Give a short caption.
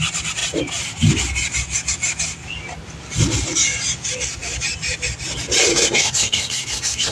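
Steel wool rubbed lightly back and forth over a painted fish blank, buffing the paint: rapid scratchy strokes that come in spells with short pauses.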